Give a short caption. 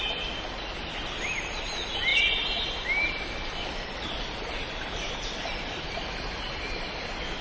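Songbirds chirping and trilling in short bursts over a steady background hiss.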